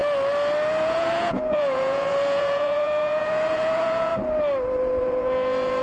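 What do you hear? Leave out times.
Lexus LFA's 4.8-litre V10 engine accelerating hard in three runs, its pitch climbing and stepping down at each upshift, with stretches held at steady high revs between.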